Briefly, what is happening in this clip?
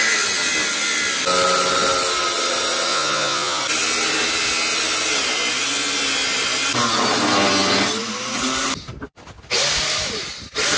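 Angle grinder cutting through a welded-in steel piece, its motor whine dipping in pitch and recovering as the wheel bites.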